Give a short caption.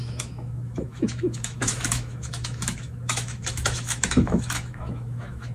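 Claws and paws of a dog and kitten clicking and scuffling on a hardwood floor as they play-wrestle: a rapid, irregular patter of ticks.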